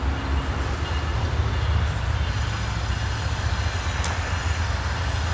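Low, steady rumble of an approaching diesel-hauled intermodal freight train, led by GE Dash 9-40CW and Dash 8-40CW locomotives.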